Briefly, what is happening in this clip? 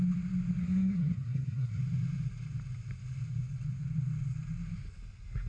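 Wind buffeting a pole-mounted GoPro microphone as a low rumble, over the steady hiss of telemark skis sliding on groomed snow.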